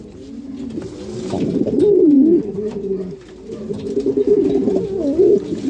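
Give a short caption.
Male rafeño domestic pigeon cooing repeatedly in breeding display.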